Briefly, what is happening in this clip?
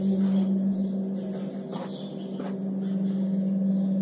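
A steady low hum held on one pitch throughout, with short high chirps, like small birds, now and then.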